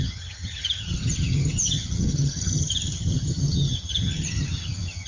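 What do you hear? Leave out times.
Birds chirping: many short, high calls scattered through the trees.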